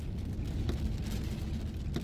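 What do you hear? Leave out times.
Heavy rain hitting a car, with many scattered drop ticks over a steady low rumble.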